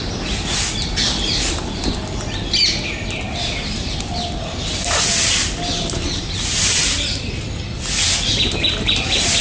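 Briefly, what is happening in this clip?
Rose-ringed parakeets feeding and flying about a feeder.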